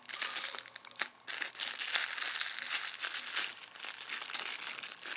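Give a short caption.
Clear plastic wrap crinkling and crackling in fits and starts as it is pulled off a throwing-knife sheath.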